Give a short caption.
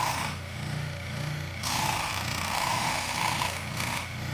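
Benchtop scroll saw switched on and running, its reciprocating blade giving a steady pulsing hum. Several stretches of louder cutting noise come and go as the blade cuts through cardboard along a drawn shape.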